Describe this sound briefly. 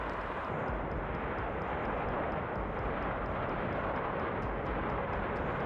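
Steady roar and rumble of a volcanic eruption, jet-like and unbroken.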